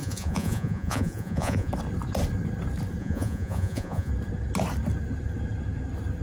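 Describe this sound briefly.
Plastic rice paddle stirring cooked bean rice in an electric rice cooker's inner pot, knocking against the pot in irregular sharp clicks. A low steady hum runs underneath.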